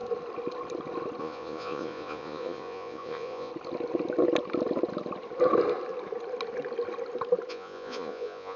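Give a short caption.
Water gurgling and sloshing heard underwater by a snorkeler's action camera, a muffled, steady wash with scattered faint clicks and a few sharper knocks.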